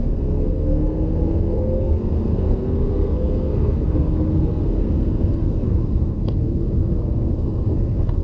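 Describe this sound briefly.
The Mazda6 Sport's 2.5-litre four-cylinder engine is heard from inside the cabin under hard acceleration, its note rising over heavy road rumble.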